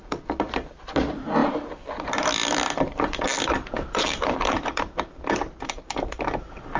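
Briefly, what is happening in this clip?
Steel nut being run onto a bolt on a spreader's frame and hopper, a run of irregular small clicks and rattles.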